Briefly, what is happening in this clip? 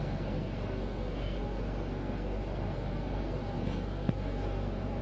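Steady machinery hum.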